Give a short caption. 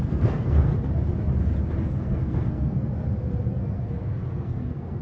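Caterpillar C13 ACERT diesel engine of a NABI 416.15 40-foot transit bus, heard from on board while the bus is under way. Its pitch falls as the bus eases off.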